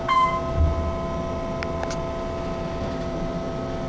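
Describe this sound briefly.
Steady hum of several level tones from an Otis hydraulic elevator, heard inside the cab.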